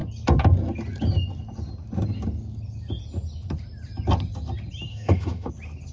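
Needle-nose pliers clicking and scraping against a truck door's window track while picking at a stuck piece of broken glass. There are several sharp taps, the loudest about half a second in, and a few faint high chirps.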